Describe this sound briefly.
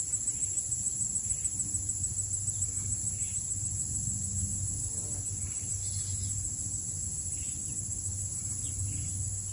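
Steady, high-pitched drone of insects in summer foliage, with a low rumble underneath and a few faint short chirps scattered through.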